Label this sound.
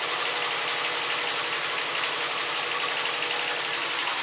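diesel engine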